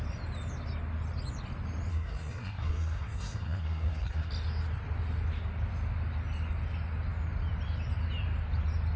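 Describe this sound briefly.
Birds chirping and twittering throughout, over a steady low rumble from the diesel locomotives of an approaching CSX freight train.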